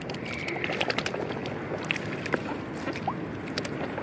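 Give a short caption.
Young swans feeding from a tray of grain at the water's edge: steady wet dabbling and many small clicks of bills picking through the feed.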